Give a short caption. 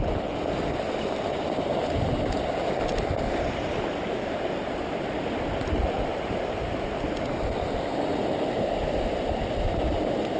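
Steady rush of a river flowing past the bank.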